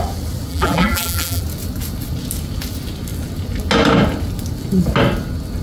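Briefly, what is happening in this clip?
Cookware knocks over a quiet background.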